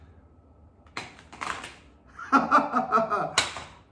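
A coiled EV charging cable being put down on the floor: a rustle and clatter about a second in, then a sharp knock near the end. A brief low voice or chuckle comes just before the knock.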